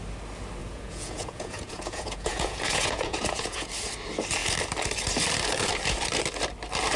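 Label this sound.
paper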